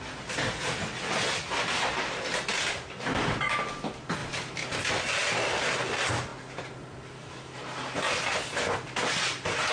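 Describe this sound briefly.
Kitchen handling clatter: a run of knocks, bumps and rustles of doors and things being moved about.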